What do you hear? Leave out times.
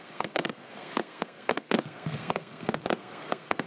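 Fireworks going off in quick, irregular succession.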